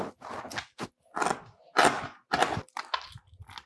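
Whole turbot being shifted and set on a cutting board: a run of about eight short, irregular scraping and rubbing noises.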